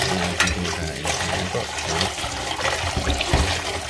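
Tap water running into a stainless-steel pot, splashing, while a hand rubs and swishes dried taro leaves in the water to wash them.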